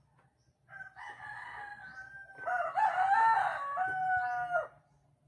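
Rooster crowing: a fainter crow starts about half a second in, then a louder crow follows from about two and a half seconds in and stops near the end.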